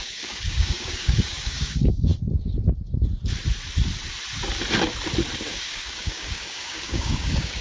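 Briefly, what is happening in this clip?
Garden hose jet spraying into a plastic tub filling with water: a steady hiss and splash, with louder splashes now and then as the husky puppy bites and drinks at the stream.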